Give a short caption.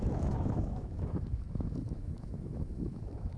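Wind buffeting a moving action camera's microphone together with the rider's edges scraping over packed snow.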